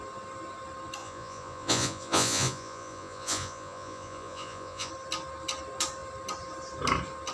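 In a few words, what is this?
metalwork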